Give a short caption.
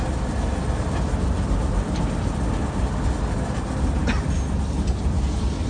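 Fishing trawler's engine and net-hauling winch machinery running, a steady low rumble, with a couple of light knocks from the gear.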